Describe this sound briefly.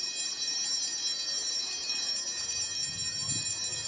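Small altar bells ringing continuously in a steady high jingling, as they are rung during benediction while the Blessed Sacrament is carried.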